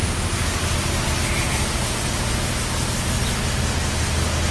大王村, Taimali Township - Train traveling through
Train traveling through
Zoom H2n MS +XY
Taitung County, Taiwan, 5 September, 09:44